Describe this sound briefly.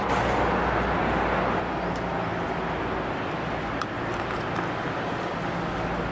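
Steady background hiss and low rumble.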